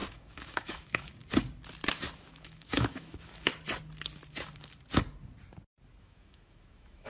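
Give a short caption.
Thick pale blue slime being squeezed and kneaded by hand, making rapid sharp pops and crackles.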